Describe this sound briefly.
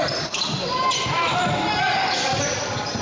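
Basketball game in a gym: the ball bouncing on the hardwood court amid players' footwork and voices calling out, echoing in the large hall.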